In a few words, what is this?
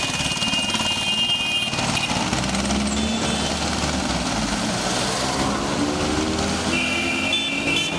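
jeep convoy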